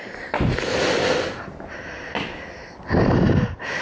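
A person's breathing close to the microphone: a long breath starting about half a second in, a weaker one around two and a half seconds, and another strong one just after three seconds.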